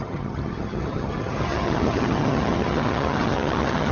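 Sea surf washing and breaking on a rocky shore, with wind rumbling on the microphone. The surf swells louder over the last two seconds, then cuts off suddenly.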